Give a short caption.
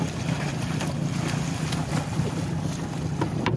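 Small boat's motor running steadily.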